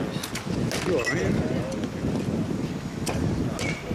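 Several sharp cracks of baseball bats hitting pitched balls, the loudest about a second in, over background talk.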